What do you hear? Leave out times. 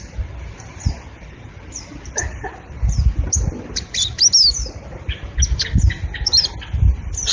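Caged 'king konin' songbird singing.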